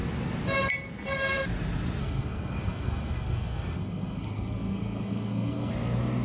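Two short toots of a vehicle horn about half a second in, over a steady low rumble.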